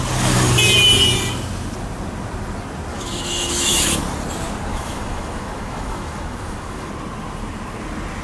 Awolowo Rd Ikoyi, Lagos - Awolowo Rd Ikoyi (LagosSoundscape)
Lagos, Nigeria, 6 May 2009